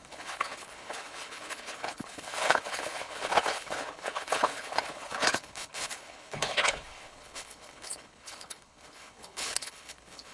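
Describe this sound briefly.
Compact folding camping gas stove being handled: light metal clicks and clinks as its pot-support arms are unfolded, with rustling of its cloth pouch.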